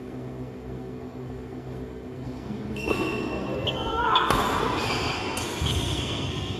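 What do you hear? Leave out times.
Badminton rally in an echoing sports hall.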